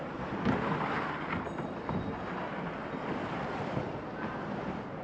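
Jacket fabric rubbing and scuffing over the microphone of a camera carried in a pocket while its wearer walks: a steady rough noise, with one sharp knock within the first second.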